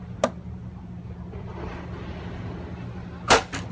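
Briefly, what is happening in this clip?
A katana (unokubi-zukuri blade) cutting through a water-filled plastic bottle on a wooden post.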